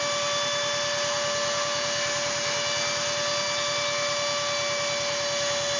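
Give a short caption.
CNC router's spindle motor running at a steady high whine, its bit engraving a pattern into a sheet as the gantry moves the head.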